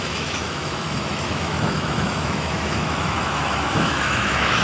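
Truck engine running with a steady rumble, growing gradually louder as it approaches.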